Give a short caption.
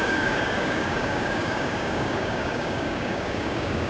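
Bombardier Innovia Monorail 300 train running past on its concrete guideway with the steady rumble of its rubber tyres.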